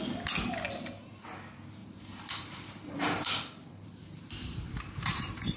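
A steel godown door lock and its keys being handled: scattered metallic clicks and clanks as the lock body, its bolts and the dangling keys are moved, with a quick cluster of clicks near the end.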